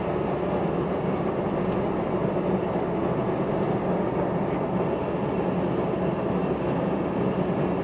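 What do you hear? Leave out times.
Cessna Caravan floatplane's turboprop engine and propeller running steadily at low power while it taxis on the water, heard from inside the cockpit.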